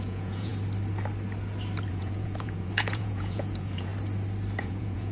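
Hands squishing and rubbing a raw beef steak in a thin liquid marinade: faint, irregular wet squelches and small clicks, a few louder ones about three seconds in, over a steady low hum.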